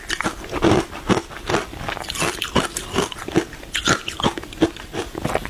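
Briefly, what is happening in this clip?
Shaved ice with a matcha topping being bitten and chewed: a dense, irregular run of sharp, crackling crunches as the ice breaks in the mouth.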